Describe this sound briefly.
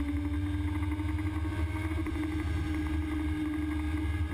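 Sport motorcycle engine running hard on a race track, heard from a camera mounted on the bike, with heavy wind and vibration rumble underneath. The engine pitch sags.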